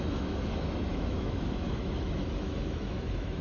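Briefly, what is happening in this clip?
Freight train cars passing close at speed: a steady rumble and rattle of steel wheels on rail.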